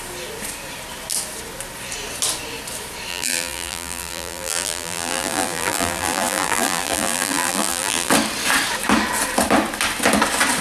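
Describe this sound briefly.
A cat's claws scratching a sisal-rope scratching post.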